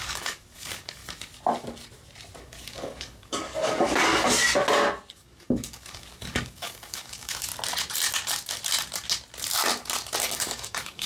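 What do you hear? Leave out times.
Plastic shrink-wrap crinkling as it is peeled off a metal Yu-Gi-Oh! Mega-Tin, with the tin clattering and knocking.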